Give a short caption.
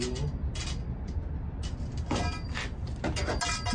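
A hand tube cutter and a length of copper refrigeration tubing being handled: scattered light clicks and knocks.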